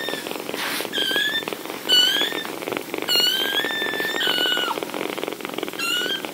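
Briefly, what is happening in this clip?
Kittens purring steadily, a fast rasping pulse.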